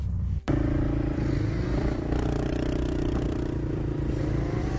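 ATV engine running steadily on a dirt trail, with some clatter and scrape from the riding. Under a second in the sound cuts abruptly from a low engine-and-wind rumble to a steadier, higher engine hum.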